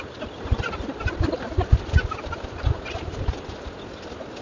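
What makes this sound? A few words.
birds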